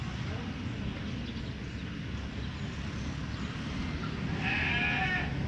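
A goat bleats once, briefly, about four and a half seconds in, over a steady low background rumble.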